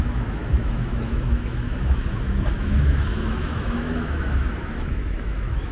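City street traffic: cars running on a nearby boulevard, a steady noise with a low rumble.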